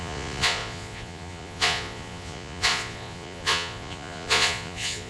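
Flat perforated metal ladle knocking against the rim of a large metal biryani pot while biryani is served out, repeated knocks about once a second, each with a short metallic ring.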